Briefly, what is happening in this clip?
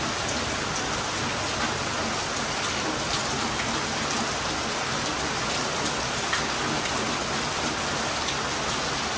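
Heavy rain falling steadily: a constant hiss of downpour with an occasional sharper drop tapping nearby.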